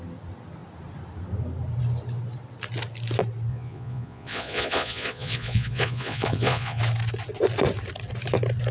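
Close rustling and crinkling that starts about three seconds in, with two sharp clicks, one soon after it starts and one near the end.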